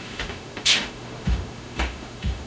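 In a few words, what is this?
knocks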